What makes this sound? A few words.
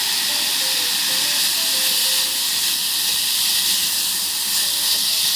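cooking food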